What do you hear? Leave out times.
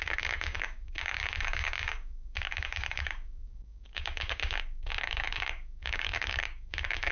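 Typing on a Weikav Lucky65 mechanical keyboard with a PC plate, full foam and PBT keycaps, fitted in turn with Gateron Beer, Gateron Mini i and Duhuk Bitter Tea V2 tactile switches.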